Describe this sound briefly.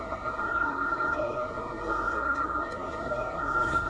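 German two-tone emergency siren sounding continuously.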